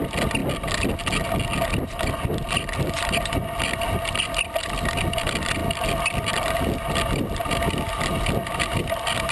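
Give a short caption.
A 36-inch Coker unicycle tyre rolling fast down a dirt-and-gravel trail: a constant loud rumble with rapid clattering, picked up through the frame-mounted camera, with some wind on the microphone.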